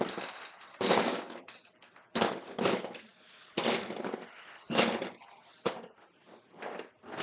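Handfuls of 3D-printed plastic parts clattering as they are gathered off a wooden desk and dropped into a cardboard box, a sharp rattle about once a second.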